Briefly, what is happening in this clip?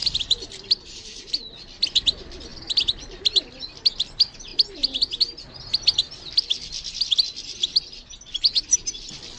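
European goldfinch singing: a fast, continuous twittering of rapid high chirps and trills.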